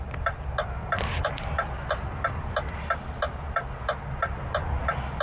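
Lorry cab's indicator flasher ticking steadily, about three ticks a second, over a low steady hum.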